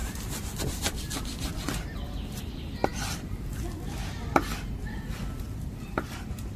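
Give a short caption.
A few sharp knocks or taps, about four, spread irregularly over a steady low rumble, with light rubbing between them.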